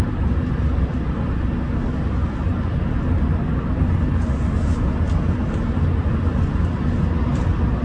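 Steady low rumble inside the cabin of a Rolls-Royce Silver Spirit driving at road speed, with tyre, engine and wind noise.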